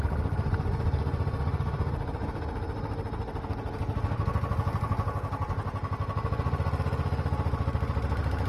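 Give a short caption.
Engine of a moving road vehicle running steadily at travelling speed, with a hiss of road and wind noise. A brief high squeak comes late on.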